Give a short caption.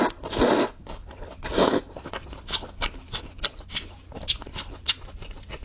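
Close-miked eating of thick noodles in a spicy sauce: wet chewing and mouth clicks throughout, with several louder slurps of noodles at intervals.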